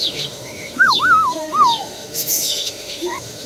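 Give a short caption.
Young puppies whining, in several short runs of high, wavering cries that rise and fall in pitch.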